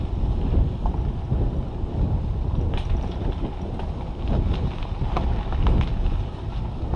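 Wind buffeting the microphone over a low rumble of bicycle tyres on a dirt path, with scattered short clicks and rattles from the bike as it rides over bumps.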